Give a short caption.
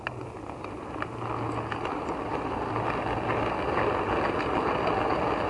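Model train running on its track, heard from a camera aboard one of the coaches: a steady rumble of wheels and running gear.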